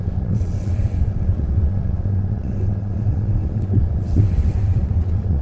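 Passenger train running along a station platform, heard from on board: a steady low rumble of the coach and wheels, with a couple of brief hisses about half a second in and again near the end.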